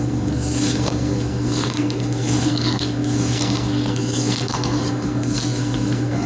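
Leather lace being pulled through the punched holes of a leather keychain: a run of short, irregular scraping swishes, with one sharp tick a little over two and a half seconds in. A steady low hum runs underneath.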